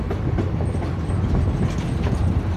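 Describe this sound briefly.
Train running, heard from inside a carriage: a steady low rumble with repeated clacks of the wheels over rail joints.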